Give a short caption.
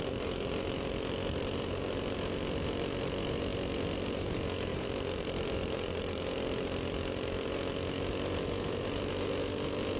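Racing kart engines running at high, fairly steady revs, heard from a camera mounted on the kart so its own engine is loudest.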